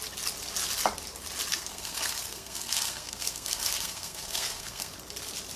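Gloved hands tossing dressed shredded chicken, cucumber and imitation crab in a glass bowl: irregular wet squishing and the crinkle of thin plastic gloves, with a light knock about half a second in.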